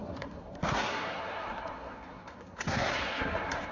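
Two loud gunshots about two seconds apart, each trailing off in a long echo.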